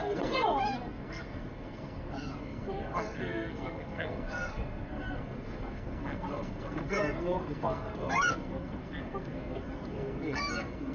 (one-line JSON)
{"title": "Malmö, Suède - Malmö main square", "date": "2019-04-17 16:20:00", "description": "During a very shiny afternoon on a day off, many people are staying on the main square of Malmö. Black-headed Gull shouting, two teenagers irritated with the bird, 3 persons sitting ON my microphones (they didn't see it !), Mallard duck eating bread crumbs and... my microphones. Tough life !", "latitude": "55.61", "longitude": "13.00", "altitude": "5", "timezone": "Europe/Stockholm"}